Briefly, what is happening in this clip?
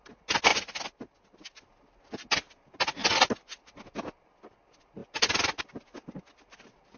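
Pneumatic upholstery staple gun firing repeatedly in irregular runs of sharp shots, stapling upholstery to a wooden chair frame.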